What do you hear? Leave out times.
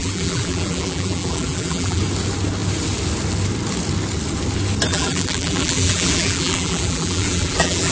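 Okonomiyaki batter frying on a hot steel teppanyaki griddle.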